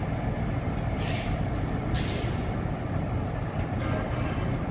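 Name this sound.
crane engine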